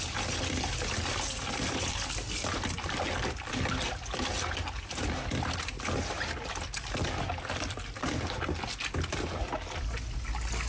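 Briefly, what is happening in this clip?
Tap water pouring into a bowl of raw spider octopus while a hand rubs and squishes the salted octopus to wash it, with wet splashing and squelching.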